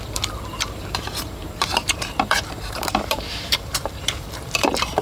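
Eating at the table: metal spoons clicking and scraping on china plates, with the smacks of chewing. The clicks come sharp and irregular, the loudest a little under two and a half seconds in.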